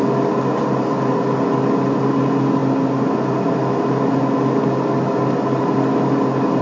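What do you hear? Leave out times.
Cockpit noise of a Beechcraft King Air B200's twin Pratt & Whitney PT6A turboprops in flight: a loud, steady propeller drone with a fast throb in the low hum and several steady higher tones above it.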